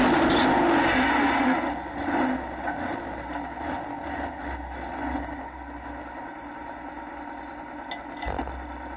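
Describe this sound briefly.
Pulling tractor's engine at full throttle, very loud.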